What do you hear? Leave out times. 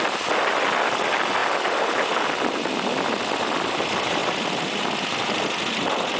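Onboard sound of a 1980 Ford Fiesta SuperSport driving a circuit lap: the engine running steadily, largely covered by loud wind and road rush on the low-mounted microphone.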